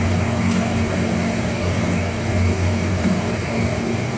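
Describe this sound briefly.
Small plastic parts and a screwdriver clicking and tapping while screws are driven into a plastic fender-liner frame.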